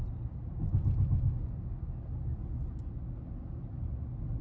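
Steady low rumble of a car driving on a highway, with road and engine noise heard from inside the cabin.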